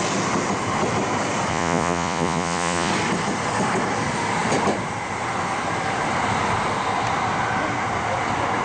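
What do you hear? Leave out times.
Meitetsu 1700-series/2330-series electric train pulling out of the platform and running past: steady wheel-on-rail and running noise with a faint whine.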